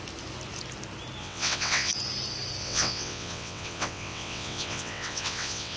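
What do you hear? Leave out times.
Small birds chirping now and then, with wet handling noises and sharp clicks and knocks as a sturgeon is gutted on a metal tray.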